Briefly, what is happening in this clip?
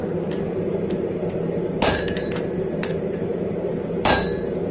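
Hand hammer striking glowing steel on a French anvil, each blow leaving a short bright ring. About fifteen blows at an unhurried, uneven pace, often in pairs.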